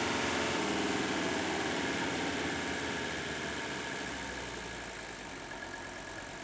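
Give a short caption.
Mercedes W123 turbo diesel's five-cylinder engine running steadily at a raised idle while burning diesel purge cleaner.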